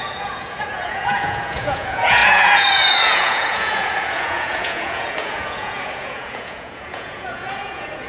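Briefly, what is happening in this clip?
Volleyball rally in a large, echoing gym: sharp smacks of the ball being hit, short squeaks of shoes on the hardwood court, and players and spectators shouting and cheering.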